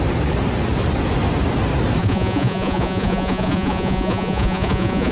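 Ocean surf breaking, heard as a steady rushing noise mixed with wind buffeting the microphone.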